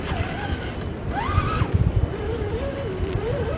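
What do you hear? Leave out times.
Electric motors and gearboxes of scale RC crawler trucks whining as they crawl over rough forest ground.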